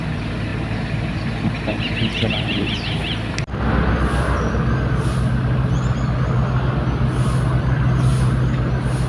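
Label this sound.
motor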